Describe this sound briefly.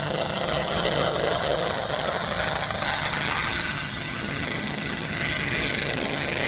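Eurocopter EC135 air-ambulance helicopter hovering low over open water, its rotors and turbine engines running steadily.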